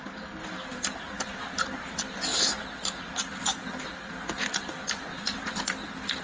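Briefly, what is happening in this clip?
Candy packaging being handled: crinkling plastic and foil wrappers and sharp clicks of hard plastic candy cases.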